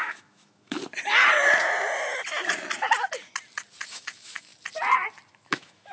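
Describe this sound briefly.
A child yelling.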